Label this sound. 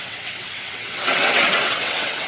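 toy train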